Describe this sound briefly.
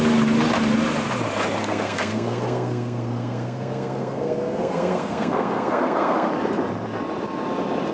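A 4x4's engine revving hard under load on a steep sand hill climb.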